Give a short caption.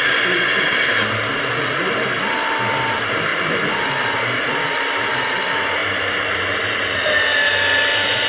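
Radio-controlled Liebherr 926 model excavator digging, its hydraulic pump running with a steady whirring hiss.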